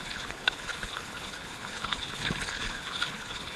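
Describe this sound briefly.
Canyon Nerve mountain bike ridden fast down a rough dirt singletrack: a steady rush of tyres and wind, with frequent rattles and knocks from the bike over bumps.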